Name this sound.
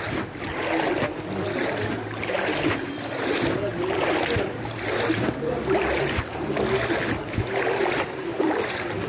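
wading water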